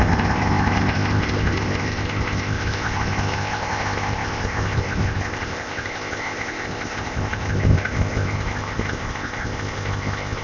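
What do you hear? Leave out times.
GM 6.5 L turbo diesel V8 idling with its clacky diesel clatter, running on a freshly installed and timed injection pump and fluid damper.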